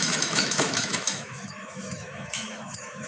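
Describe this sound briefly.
Mechanical domestic sewing machine stitching through folded cotton fabric: a fast, even clatter of needle and feed in two runs.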